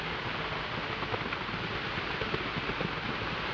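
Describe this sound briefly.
Fireworks display heard from afar.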